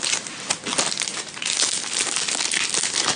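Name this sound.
plastic wrapping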